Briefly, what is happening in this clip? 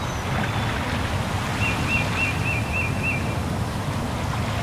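Woodland ambience: steady background noise.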